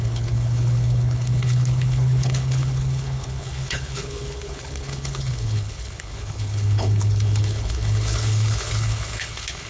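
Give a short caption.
Chicken wings sizzling on the grate of a charcoal grill, with scattered sharp pops.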